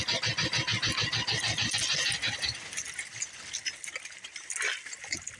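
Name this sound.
boat engine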